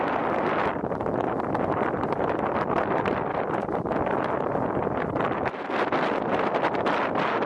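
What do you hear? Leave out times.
Wind blowing hard across the microphone.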